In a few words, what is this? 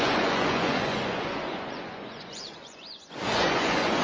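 ocean waves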